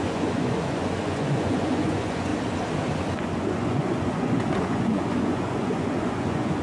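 Steady rush of a flowing river, an even, unbroken water noise.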